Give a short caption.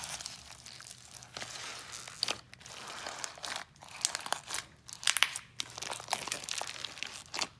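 Hands working a large batch of white slime packed with polystyrene foam beads.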